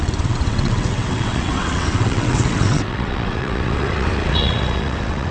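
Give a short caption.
Street traffic, with vehicle engines running.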